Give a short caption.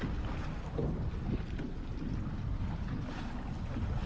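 Wind buffeting the microphone on a boat at sea, a steady low rumble with sea noise.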